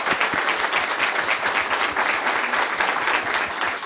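Small audience applauding: many people clapping at once, a dense, steady patter of claps.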